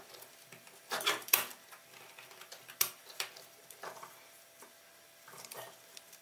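3D-printed plastic motor holders and chassis rails of a model truck being handled and fitted together, giving scattered sharp plastic clicks and knocks, with the loudest cluster about a second in.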